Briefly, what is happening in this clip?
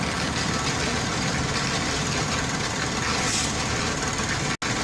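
An engine running steadily, with a few short ticks over it.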